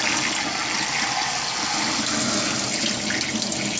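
Kitchen faucet running steadily on its spray setting into a bowl of soaked clover seeds, with the water and seeds being poured out of the bowl into a plastic sprouting tray in a steel sink. The rinse water splashes, with a few faint small ticks.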